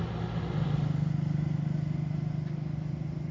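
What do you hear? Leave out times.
A motor vehicle's engine running with a steady low hum.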